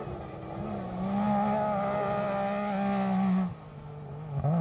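Yamaha side-by-side (SSV) rally car's engine pulling at high, steady revs, then dropping off sharply a little past halfway as the driver lifts, and picking up again near the end.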